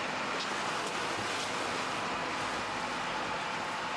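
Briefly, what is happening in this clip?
Steady noise of a boat's engine running, mixed with wind and sea rushing, at an even level throughout.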